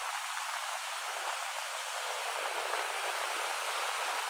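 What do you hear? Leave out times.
Steady rush of breaking surf and foaming seawater in the shallows.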